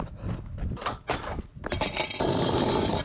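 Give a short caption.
Scooter wheels cut from hardwood flooring rolling on concrete.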